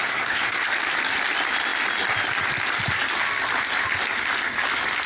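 Audience applauding steadily, thinning into scattered separate claps near the end.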